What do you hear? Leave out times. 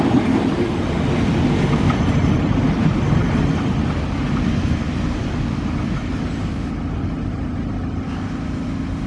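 Diesel multiple-unit train running past close by on the rails.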